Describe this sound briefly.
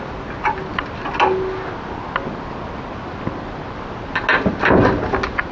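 Handling noise from a small handheld camera being moved about: scattered light clicks and taps.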